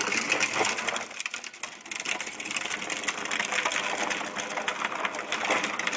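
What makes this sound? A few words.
trike wheels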